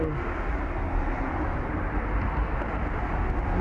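A car passing close by on the street: a steady, loud rush of tyre and engine noise with a deep rumble.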